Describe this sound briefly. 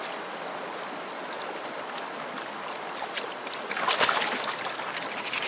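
Steady rushing noise.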